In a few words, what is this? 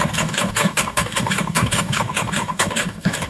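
whisk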